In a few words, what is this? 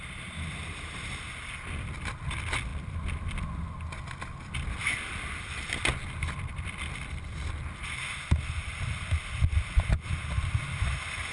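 wind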